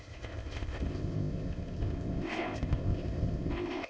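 Mountain bike descending a rough forest singletrack, heard through the mounted camera's microphone: wind buffeting and the rumble and rattle of tyres and frame over the trail, getting louder about a second in. Two short squeals ring out in the middle and near the end, and the sound cuts off suddenly.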